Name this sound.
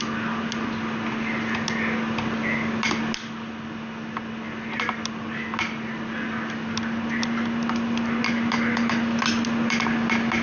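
clicks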